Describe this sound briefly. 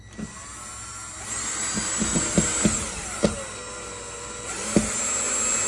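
Cordless drill driving a screw through soft PVC plastic into a plastic vent flange. The motor whirs in two louder runs with several sharp clicks between them.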